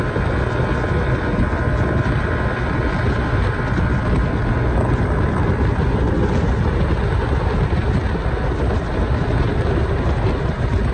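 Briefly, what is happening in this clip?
Yamaha SMAX scooter's single-cylinder engine running at cruising speed, buried under heavy wind rush on the microphone and road noise.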